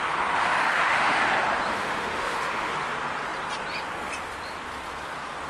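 A few short, high chirps from small aviary finches over a steady rushing background noise that swells about a second in and then slowly eases.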